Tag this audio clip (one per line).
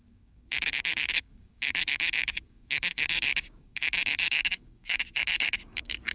squeaky
chewing-pacifier
squeaks
squeeze
squeeking
pacifier
squeaking
adult-chewing